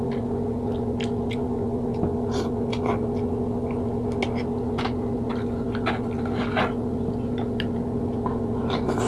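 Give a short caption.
Close-up eating sounds: a few slurps of odong noodles and sardine broth and chewing, with scattered small clicks of chopsticks and a wooden spoon against a glass bowl, over a steady low hum.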